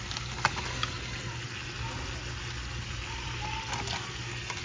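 Cream sauce sizzling and simmering in a pan on the stove, a steady hiss with a few light clicks.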